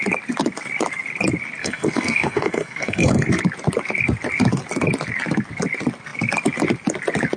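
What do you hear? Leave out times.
A chorus of frogs calling steadily, a continuous pulsing trill, over a dense crackle.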